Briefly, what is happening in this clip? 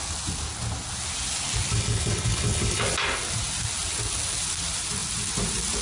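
Shredded hash browns sizzling on a Blackstone flat-top steel griddle.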